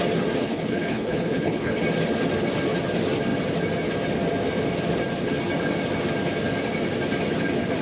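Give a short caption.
Mount Washington Cog Railway train, a coal-fired steam locomotive pushing its passenger coach up the cog rack, running steadily, heard from aboard as an even, dense rumble and rattle.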